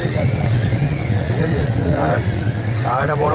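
Men's voices in short bursts over a steady low rumble of road traffic.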